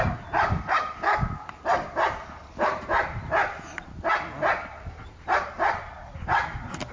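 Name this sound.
dog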